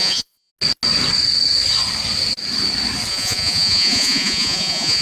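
Insects chirring in one steady high-pitched tone, over faint outdoor hiss; the sound cuts out briefly twice near the start.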